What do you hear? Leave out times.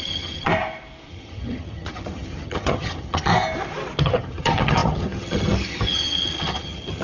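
Ratchet straps being handled on a curtainside trailer: metal hooks and buckles clinking and knocking against the side rail, webbing rustling, with short high squeaks now and then.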